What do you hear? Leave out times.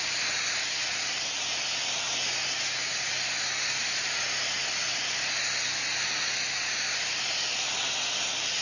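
High-pressure water jet at 500 bar blasting against stainless steel pipe: a loud, steady hiss of spray over an even low hum from the jetting pump.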